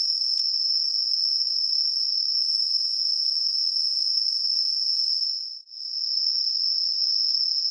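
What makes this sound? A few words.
crickets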